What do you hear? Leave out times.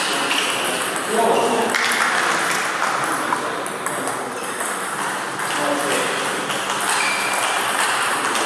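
Table tennis balls ticking off bats and tables in quick rallies, each hit a short, ringing pitched click, in a reverberant hall with voices now and then.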